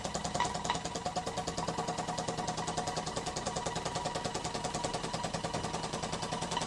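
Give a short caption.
T. E. Haynes model steam engine running steadily, its exhaust chuffing in a fast, even rhythm. Steam seems to be blowing by the piston and escaping from the bottom of the cylinder.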